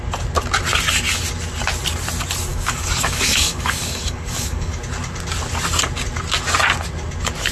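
Paper handling on a handmade junk journal: soft, scattered rustles and ticks as a loose lined journal card is moved about and a page is turned and smoothed flat by hand.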